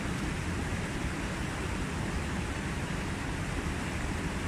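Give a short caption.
Rushing river rapids pouring over and around boulders: a steady, unbroken noise of flowing water.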